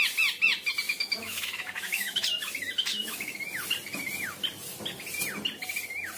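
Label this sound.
babbler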